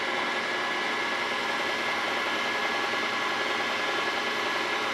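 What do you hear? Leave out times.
Milling machine spindle running steadily, a 1/4-inch twist drill boring holes through an aluminium way-wiper blank, a steady motor hum with a clear high tone.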